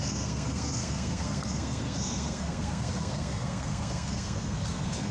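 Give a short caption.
Forest ambience.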